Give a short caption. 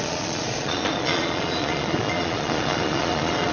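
Six-head beer bottle filler being worked: brown glass bottles clink and knock as they are loaded under the filling heads and taken off, over a steady machine hum.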